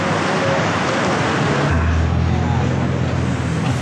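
Steady street traffic noise, with a low steady hum joining about halfway through.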